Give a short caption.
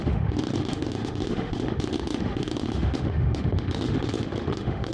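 Daytime fireworks going off in a dense, unbroken barrage of rapid bangs and crackling.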